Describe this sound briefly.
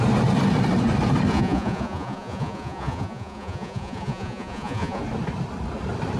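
Passenger express train running on the rails, heard from on board: steady rumble and clickety-clack of the coaches that swells and eases several times.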